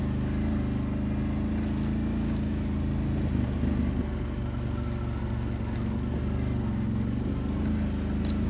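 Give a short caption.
Quad bike (ATV) engine running at fairly steady revs while riding a rough dirt track, its pitch shifting a little now and then.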